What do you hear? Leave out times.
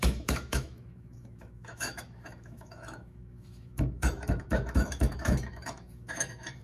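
Metal clinks, clicks and knocks from a heavy-duty swivel caster being handled as a wheel lock is fitted to it, in scattered single taps and several bursts of quick ticks, over a low steady hum.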